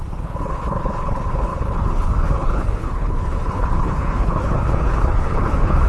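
Motorcycle engine running steadily while riding along a road, with wind rushing over the microphone. Faint steady tones sit above the low rumble.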